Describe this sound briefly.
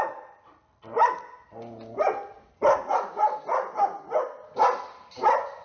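German Shepherd dog barking repeatedly in quick bouts of sharp barks.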